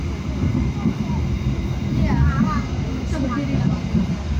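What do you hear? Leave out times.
Steady low rumble of a passenger train running, heard from inside the carriage, with short bursts of a child's voice over it.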